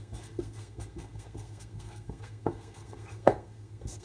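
Handwriting a worked solution: a run of short scratching strokes, with two sharper taps about two and a half and three and a half seconds in, over a low steady hum.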